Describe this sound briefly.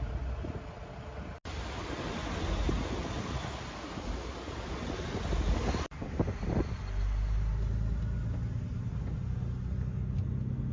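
A road train's truck engine running as it drives through floodwater, heard from the cab.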